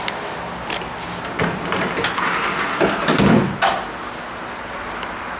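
A hinged door opened by its knob: a few light clicks, then a louder clunk about three seconds in and another knock half a second later.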